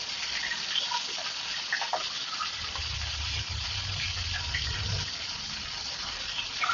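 Pieces of pindang tuna frying in hot oil in a wok: a steady sizzle with many small scattered crackles.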